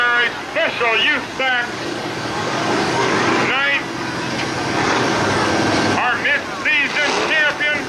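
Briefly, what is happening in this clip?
Dirt late model race cars running at speed past the camera.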